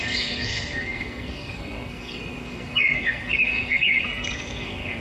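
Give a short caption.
Birds chirping.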